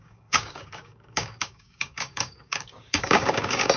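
Plastic Beyblade spinning tops clacking against each other and the walls of a plastic stadium: sharp single clacks about every half second, then a dense, rapid clattering about three seconds in as the tops clash hard.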